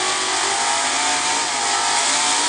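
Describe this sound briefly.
Ford pulling truck's engine at full throttle hauling a weight-transfer sled.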